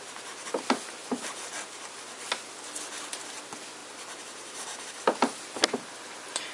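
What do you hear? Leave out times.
Broad-nib fountain pen writing cursive on paper: faint scratching of the nib with a scattering of short sharp ticks as strokes start and end.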